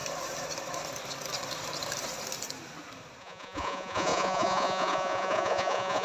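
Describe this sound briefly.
Massey Ferguson tractor at work: the engine runs with a steady rattling, clanking and scraping of metal.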